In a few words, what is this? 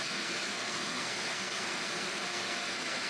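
belt sander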